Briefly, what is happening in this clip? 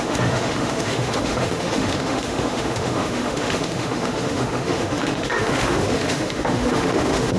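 Pieces of cow foot bubbling in their cooking water in an aluminium pot, stirred with a wooden spoon, with scattered light knocks of the spoon against the pot.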